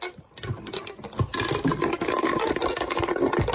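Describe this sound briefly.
Plastic pop tubes, ridged toy tubes, being stretched and bent. A few scattered clicks come first.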